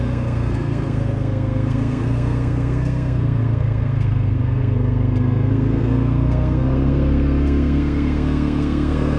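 ATV engine, a CF Moto 520L's single-cylinder, running steadily under way, a little louder in the middle.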